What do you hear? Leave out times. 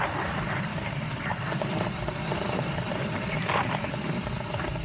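Paramotor trike's engine and propeller running steadily in flight, with wind noise on the microphone that gusts a few times.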